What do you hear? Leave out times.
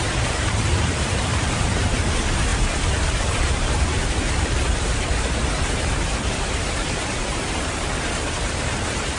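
Heavy rain falling steadily with rolls of thunder.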